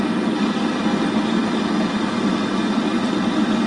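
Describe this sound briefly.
Gas-fired wok burner at a street stall running with a steady low rush, fed from an LPG cylinder.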